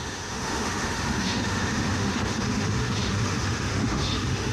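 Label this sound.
railcar engine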